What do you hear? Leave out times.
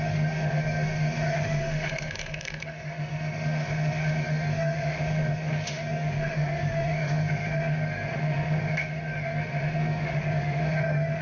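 McHale C460 straw chopper running on a Deutz-Fahr DX 4.70's air-cooled four-cylinder turbo engine, its rotor shredding a straw bale and blowing out the chopped straw.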